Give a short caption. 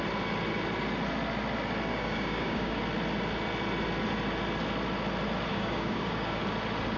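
Kubota MX5200 tractor's diesel engine running steadily under way.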